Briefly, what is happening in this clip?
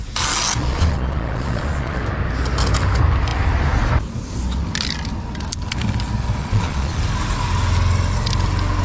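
Aerosol spray-paint can hissing in many short strokes as outline lines are sprayed onto a rough wall, over a continuous low rumble whose pitch wavers up and down.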